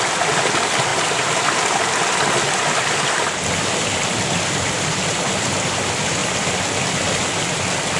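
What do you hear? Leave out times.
Water of a small rocky forest stream babbling and splashing steadily as it spills in a little cascade over boulders.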